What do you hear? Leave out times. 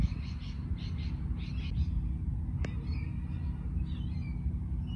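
Small birds chirping on and off over a steady low hum.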